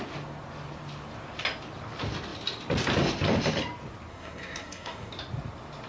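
Bike Friday folding bicycle being folded: sharp clicks, then a louder clatter and rattle of frame, chain and wheel about two and a half seconds in as the rear wheel swings under the frame, followed by a few light clicks.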